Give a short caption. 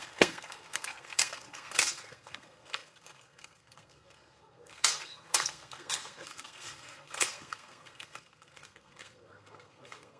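Steel swords striking each other and plate armour in a full-armour duel: sharp metallic clangs in several rapid flurries with short pauses between.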